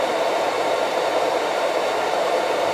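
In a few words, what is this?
battery charger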